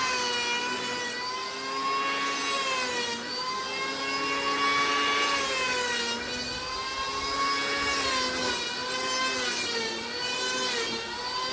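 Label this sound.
electric planer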